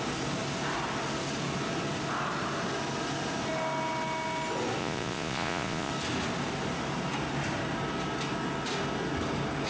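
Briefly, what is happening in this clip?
Maru Kikai 300-ton, 4 m press brake running as it bends heavy steel plate: a steady machine hum with scattered clanks of the plate against the tooling and bed.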